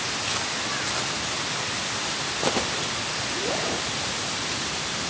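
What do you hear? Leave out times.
Steady hiss of falling rain.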